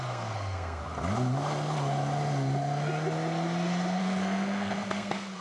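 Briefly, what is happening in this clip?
Volkswagen Golf Mk2 rally car's engine: the revs fall.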